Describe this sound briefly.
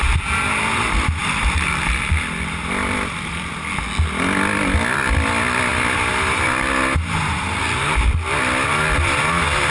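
Motocross dirt bike engine revving up and down again and again as it is ridden hard around a dirt track, heard from a helmet-mounted camera, with frequent low thumps of wind buffeting on the microphone.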